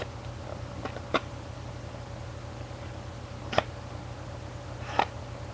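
A steady low hum, with four light clicks from a pencil and playing cards in a plastic-sheet holder being handled; the sharpest click comes near the end.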